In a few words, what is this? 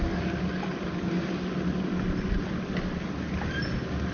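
boat motor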